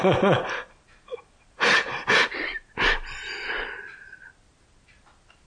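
A person laughing: a quick run of short 'ha' pulses at the start, then a few breathy laughs and exhalations that die away about two thirds of the way through.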